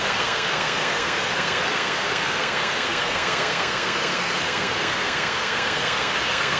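Steady rushing of a river, an even hiss of flowing water with no change in level. A faint, thin, high tone comes and goes above it.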